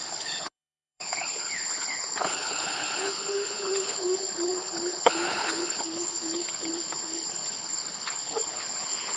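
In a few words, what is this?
insects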